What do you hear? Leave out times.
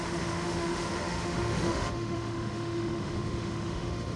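Heavy farm machinery running steadily during maize chopping, with a steady hum and a held whine.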